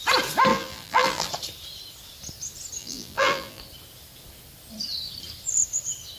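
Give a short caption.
A dog barking off-camera.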